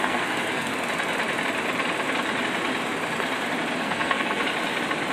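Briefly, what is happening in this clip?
Kalpvrux SLR 07 surface slitter rewinder running at speed, slitting and rewinding 28-micron LD film: a steady, even machine noise.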